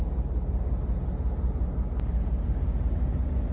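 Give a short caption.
Steady low rumble of a railway locomotive engine, laid on as a background track.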